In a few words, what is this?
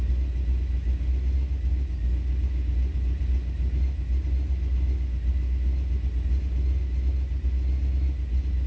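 car engine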